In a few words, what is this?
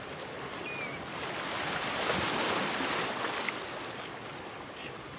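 ocean waves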